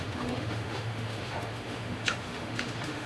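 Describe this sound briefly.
A person eating crisp fried snacks close to the microphone: crunchy bites and chewing.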